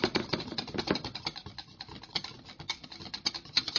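Wire whisk beating sweetened whipped cream in a glass bowl: a rapid run of light clicks as the wires strike the glass, about eight a second, thinning briefly around the middle before picking up again.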